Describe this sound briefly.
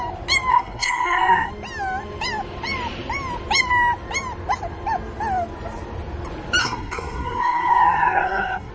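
Puppy crying for its mother: long whines falling in pitch, broken up by short high yelps, again and again.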